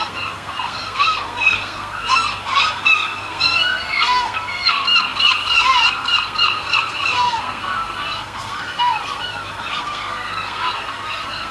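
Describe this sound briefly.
A flock of birds calling.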